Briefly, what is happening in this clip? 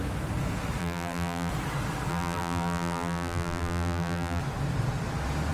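A car driving: steady road noise with a low engine hum that shifts in pitch now and then.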